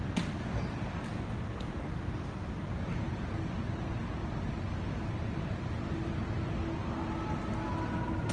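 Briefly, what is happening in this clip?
Steady city street traffic rumble with a few sharp knocks.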